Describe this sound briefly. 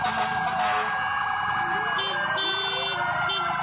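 Sirens of several fire trucks passing in convoy, many wails overlapping and rising and falling out of step.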